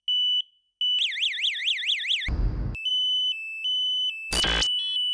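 A quick run of piezo buzzers and sirens sounding one after another: two short beeps, a fast warbling siren sweeping up and down several times a second, an alternating two-tone beep, then a steady tone with pulses near the end. Short bursts of noise break in between them.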